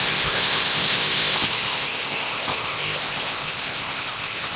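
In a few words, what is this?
noise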